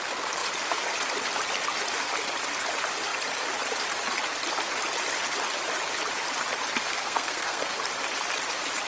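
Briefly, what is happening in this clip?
Steady rushing of river water pouring over a low dam.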